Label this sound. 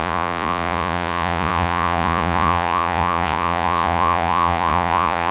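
siren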